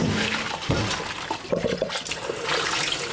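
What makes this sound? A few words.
kitchen water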